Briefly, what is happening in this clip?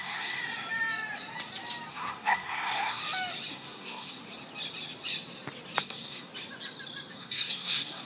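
Many birds chirping and calling at dawn.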